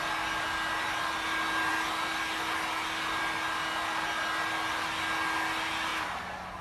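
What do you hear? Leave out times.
Electric heat gun blowing steadily with a constant hum, force-drying fresh clear-coat touch-up paint.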